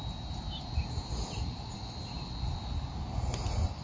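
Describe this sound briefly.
Crickets chirping in a steady, thin, high trill, over low outdoor noise on the microphone.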